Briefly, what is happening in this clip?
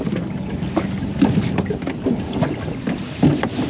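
Fluke anchor thrown off the bow of a small aluminium boat.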